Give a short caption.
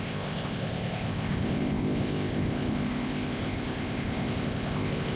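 Logosol B751 bandsaw mill running under power.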